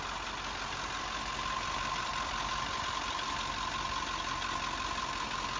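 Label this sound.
diesel engine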